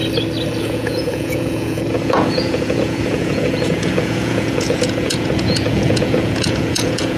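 Small metal clicks and clinks from a halyard shackle and furler fitting being handled, several of them in the last few seconds, over a steady low hum. One louder sharp knock about two seconds in.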